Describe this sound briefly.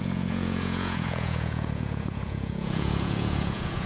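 Tillotson 225 single-cylinder racing engine in a Honda 919 street bike running under load as the bike is ridden, its pitch rising and falling with the throttle.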